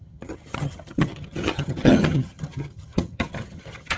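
Cardboard box lid being slid off and a kraft paper envelope being handled: scraping and rustling with a series of sharp taps and clicks. About two seconds in there is a short, low vocal sound that falls in pitch.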